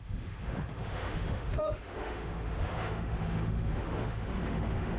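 Wind buffeting the microphone and water rushing along the hull of a wooden gaff-rigged sailboat under sail. A short, high squeak sounds once about two seconds in.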